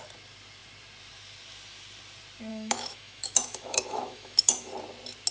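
A metal spoon scraping and clinking against the inside of a glass jar of minced garlic, a string of sharp clicks in the second half. Before that there is only a faint steady hiss.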